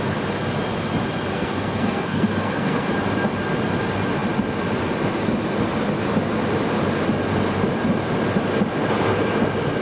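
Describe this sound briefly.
Yamagata Shinkansen Tsubasa mini-shinkansen train pulling away along the platform and picking up speed: a steady motor whine under wheel clatter over the rail joints. The sound grows louder.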